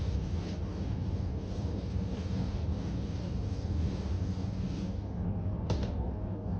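Paper towel, damp with vinegar, rubbing in soft repeated strokes over the metal surface of a kitchen chimney hood, over a steady low hum. A single sharp click about five and a half seconds in.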